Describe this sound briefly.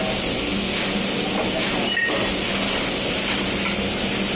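Steady machinery and ventilation noise of an engine room: an even hiss with a low hum underneath.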